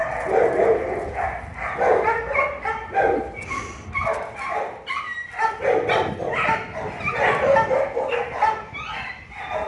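Dogs barking and yipping, many short calls in quick succession with hardly a pause.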